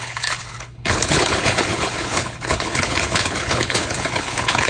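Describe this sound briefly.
A plastic tortilla-chip bag crinkling while hands pull out tortilla chips, which crackle against each other. The handling comes in stretches with short pauses.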